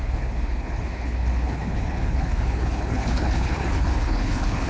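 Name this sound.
car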